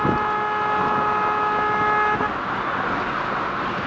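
Car horn held down by the driver slumped over the steering wheel, sounding one steady note that cuts off about two and a half seconds in. After it stops, only road and tyre noise from inside the moving car is left.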